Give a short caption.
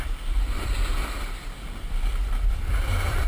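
Wind buffeting an action camera's microphone while skiing downhill, with skis sliding and scraping over groomed snow in swelling and fading stretches.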